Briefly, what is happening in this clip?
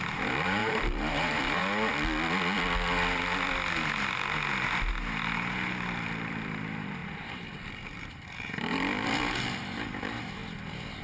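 Motocross dirt bike engine heard from the rider's helmet camera, revving up and dropping off over and over as the rider works the throttle and shifts.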